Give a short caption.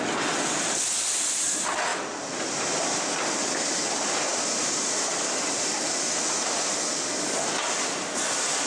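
Steel rolling-mill machinery: a steady high hiss, with clanks and rattles of steel bars moving over the cooling bed and roller conveyors. The hiss swells louder a few times.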